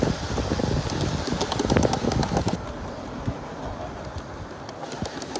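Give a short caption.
1/32 scale live-steam model of NSWGR 38 class Pacific 3820 running with a goods train, a quick patter of small clicks over a steady wash of sound.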